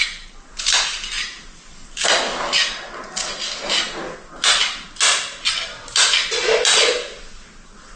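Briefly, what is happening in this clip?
Kitchen knife chopping a green pepper.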